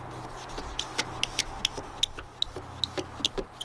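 A cloth pad rubbing Meguiar's PlastX polish into a plastic headlight lens by hand, in quick back-and-forth strokes heard as short scratchy swipes about three a second, starting about half a second in.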